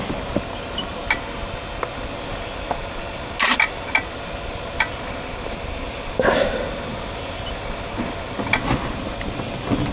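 Sparse sharp clicks over a faint steady hiss. The loudest is a quick double click about three and a half seconds in, with a softer, duller knock a few seconds later.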